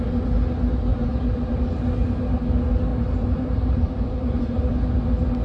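Pit Boss pellet smoker running with a steady, even hum from its fan, over a low rumble.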